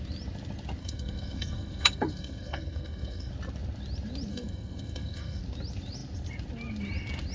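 Small birds chirping repeatedly, short rising calls, over a low steady background hum. About two seconds in comes a single sharp clink of a utensil on tableware, then a couple of fainter taps.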